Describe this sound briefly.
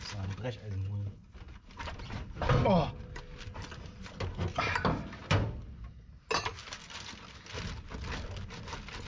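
Hands and loose metal parts rustling and scraping in a van's engine bay as parts around the cylinder head are worked loose, in irregular bursts.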